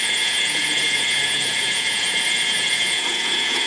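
Metal lathe running with a twist drill in the tailstock drill chuck boring into the spinning workpiece: a steady high whine over the machine's running noise.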